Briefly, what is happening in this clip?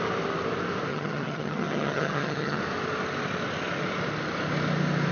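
City street traffic.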